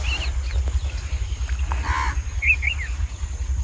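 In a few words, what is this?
crow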